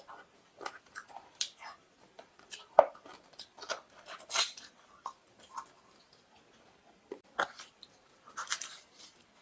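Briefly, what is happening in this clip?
A person chewing mouthfuls of mutton curry and luchi, a meal eaten by hand. The chewing comes in clusters of short wet clicks with quiet pauses between mouthfuls.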